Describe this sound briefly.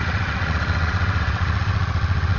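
Honda Rebel 1100's 1,084 cc parallel-twin engine idling steadily after start-up, heard through the stock exhaust.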